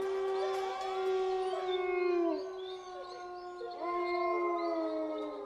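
Wolf howling: two long, held howls. The first slides down in pitch about two and a half seconds in, and the second starts a second or so later and falls away near the end.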